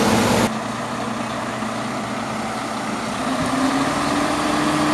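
A mobile crane truck's diesel engine running steadily, its pitch rising slightly about three and a half seconds in as the crane lifts. It follows a second of even hiss.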